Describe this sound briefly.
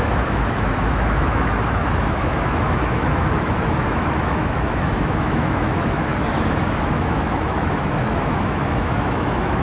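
Steady city-street traffic noise: cars and other vehicles running past in a continuous hum and rumble.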